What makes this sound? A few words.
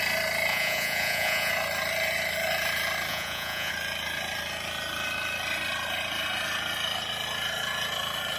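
power tiller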